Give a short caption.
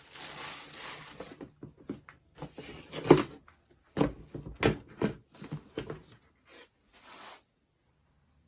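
Tissue paper rustling and crinkling as sneakers are handled in and out of a cardboard shoebox.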